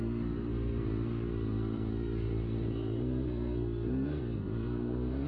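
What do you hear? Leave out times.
A 2006 Honda CRF250R four-stroke single-cylinder dirt bike ridden hard around a motocross track, heard from on the bike. Its engine revs rise and fall repeatedly as the throttle is worked through the gears and corners.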